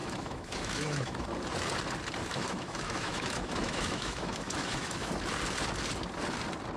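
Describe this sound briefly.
Steady rain falling on a car's roof, heard from inside the car.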